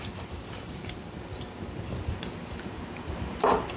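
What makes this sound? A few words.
kitchen knife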